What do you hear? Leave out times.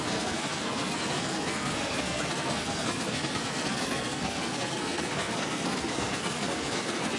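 Waterfall: the steady, even rush of water falling into a pool, unchanging throughout.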